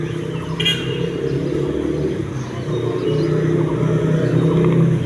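Outdoor background: a steady low engine-like hum with birds chirping faintly, and one brief sharp call about a second in.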